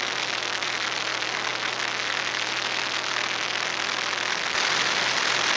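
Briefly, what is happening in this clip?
Cabin sound of a single-engine light aircraft in flight: the propeller engine drones steadily under a loud rush of airflow.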